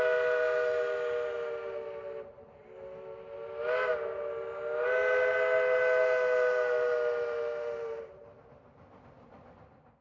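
Narrow-gauge steam locomotive's whistle blowing a chord of several tones: a blast that ends between one and a half and two and a half seconds in, a short toot about three and a half seconds in, then a long blast of about three seconds that stops near the end, with a faint tail.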